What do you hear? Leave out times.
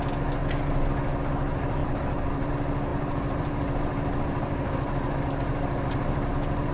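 Fishing boat's engine running steadily.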